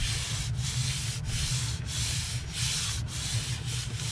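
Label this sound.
paper rubbing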